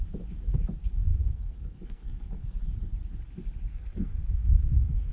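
Low, steady rumble of wind and water around an open fishing boat, with scattered light clicks and taps from handling the rod and a freshly caught crappie.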